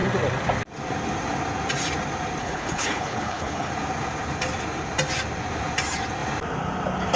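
Flat metal spatula scraping and knocking on a large pav bhaji griddle (tawa) as the bhaji is stirred and mashed, over a steady sizzle. The strokes come every second or so, with the loudest near the end.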